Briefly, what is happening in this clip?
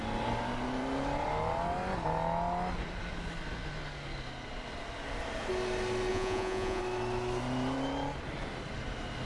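Kawasaki Ninja ZX-10R's inline-four engine accelerating through the gears in short pulls.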